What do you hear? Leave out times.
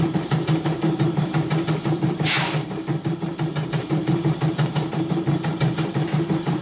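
CNY E900 computerized embroidery machine stitching a design: a steady, fast needle rhythm.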